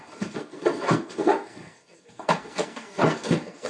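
A golden retriever nosing, pawing and biting at a cardboard cereal box. The box gives short, sharp knocks, scrapes and crinkles, in two quick runs with a short pause between them.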